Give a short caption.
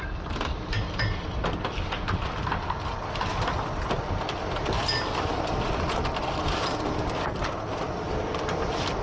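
Oyster dredge boat's engine running under a steady rumble of wind and water, with oysters and shells clattering as they are culled by hand on the wooden culling board.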